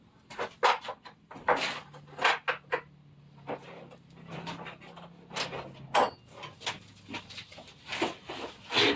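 Irregular knocks, clunks and short scraping sounds as a person handles gear at the back of an enclosed cargo trailer, echoing off its walls.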